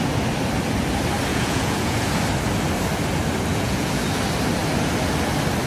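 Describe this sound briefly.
Waves breaking and white water churning in an artificial surf pool: a steady rushing wash.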